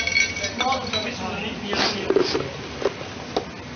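Light clicks, knocks and clinks of gift boxes and small items being handled, with a brief snatch of low voice. The sharpest ticks come a little past two seconds in and again near the end.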